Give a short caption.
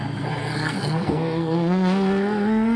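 Audi Quattro S1 rally car's turbocharged five-cylinder engine accelerating hard.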